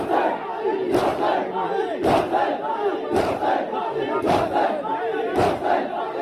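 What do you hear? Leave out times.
A crowd of mourners doing matam.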